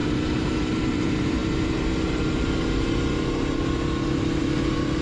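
Benelli Sei 900's air-cooled inline-six engine running at a steady cruise, heard from the rider's seat, its note holding an even pitch, with wind noise on the microphone.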